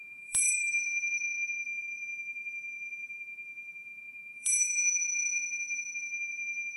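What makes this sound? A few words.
chime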